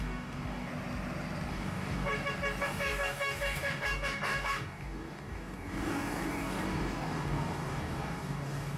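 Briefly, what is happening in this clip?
Heavy diesel trucks climbing past in low gear, engines running with a low, even throb.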